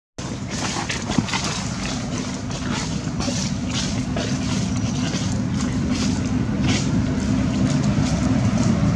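A motor vehicle's engine rumbling low and steady, growing gradually louder toward the end, with scattered light clicks over it.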